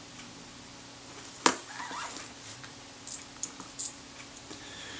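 Small metal camera shutter parts handled on a workbench mat: one sharp click nearly two seconds in as the Synchro-Compur shutter's metal front cover plate is set down, then a few faint ticks as the shutter body is picked up and turned over.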